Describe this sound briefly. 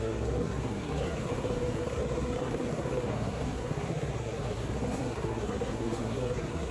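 Train noise in an underground station.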